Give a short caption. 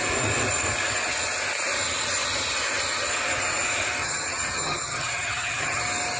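ATEnge TAD07 electric air duster running continuously, its fan giving a steady rush of air with a thin, steady motor whine, a sound comparable to a hair dryer.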